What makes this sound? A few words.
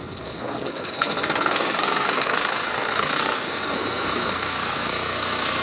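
bandsaw mill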